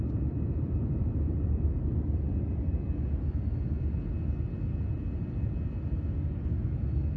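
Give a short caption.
Steady engine and airflow drone of an Airbus A320-200 in flight, heard from a window seat inside the cabin.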